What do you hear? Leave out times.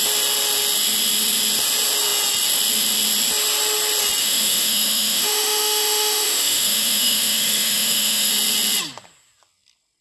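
Small electric motor spinning the fan of a 3D-printed model turbofan at speed: a steady high-pitched whine with a rush of air.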